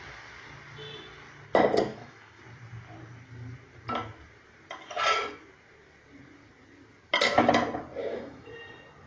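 Metal utensils knocking and clinking against a metal cooking pan, a few separate strikes spread over several seconds, with a louder run of clatter near the end.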